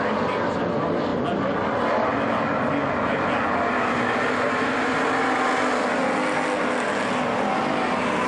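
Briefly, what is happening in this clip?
A pack of WISSOTA street stock race cars running their V8 engines at racing speed around a dirt oval track, a loud, continuous blend of engines.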